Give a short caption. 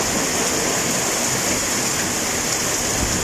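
Rain pouring steadily in a thunderstorm, an even, unbroken hiss.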